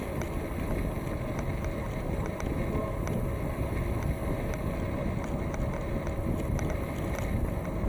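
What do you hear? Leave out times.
Steady wind rush on the microphone of a bicycle in motion, with scattered light ticks.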